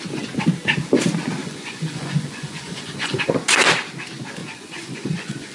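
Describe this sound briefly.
A Papillon puppy panting.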